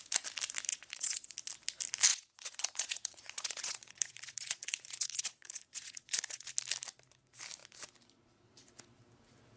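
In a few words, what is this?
card pack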